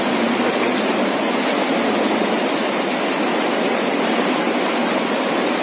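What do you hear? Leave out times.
Glacial meltwater stream rushing steadily through an ice cave.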